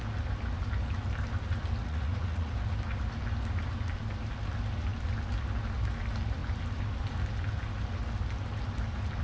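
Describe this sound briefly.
Ginataang gulay, a coconut-milk vegetable and tilapia stew, simmering in an open pan: steady bubbling with many small pops over a steady low hum.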